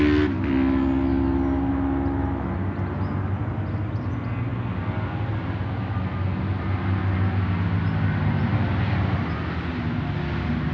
barry sheene classic 2009 ... practice ... one point stereo mic to minidisk ...
Scarborough, UK, 23 May 2009